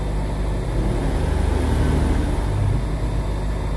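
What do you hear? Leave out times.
Hot air rework blower running steadily.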